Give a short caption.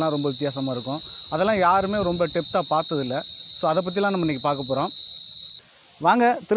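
Insects droning in a steady, high-pitched chorus under a man's talking.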